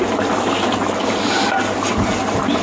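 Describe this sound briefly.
Spatula scraping thick white sauce out of a non-stick pan into a pan of sauce.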